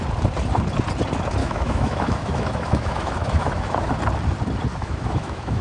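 Open safari jeep driving along a rough dirt forest track: a steady low rumble with frequent irregular knocks and rattles as the vehicle bumps over the ground.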